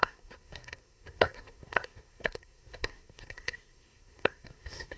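A series of sharp knocks and clacks at uneven intervals, roughly two a second, several ending in a brief high ring.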